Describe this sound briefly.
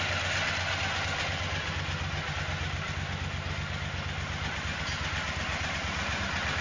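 Kawasaki KLV1000's V-twin engine idling steadily.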